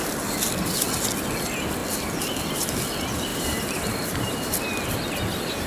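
A plastic bag of soil crinkling and rustling as gloved hands dig through it for mole cricket bait, over a steady low wind rumble on the microphone.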